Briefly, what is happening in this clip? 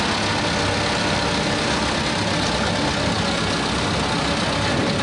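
Massey Ferguson 385 tractor's four-cylinder diesel engine idling steadily.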